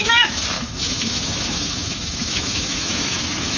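Garden hose spraying water over a wet dog's coat and a wooden deck, a steady hiss. In the first half-second a short run of high, repeated chirping notes sounds over it.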